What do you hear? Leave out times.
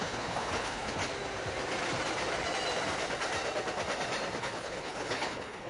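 A passenger train passing at speed, its wheels clacking over the rail joints.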